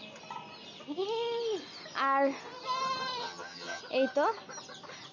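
Goats bleating for their feed, several drawn-out calls one after another, with hens clucking among them.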